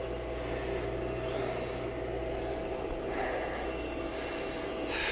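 Steady low machinery hum with a faint steady tone running through it, and a short hiss near the end.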